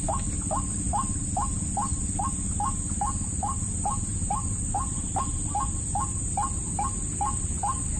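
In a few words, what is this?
waterhen call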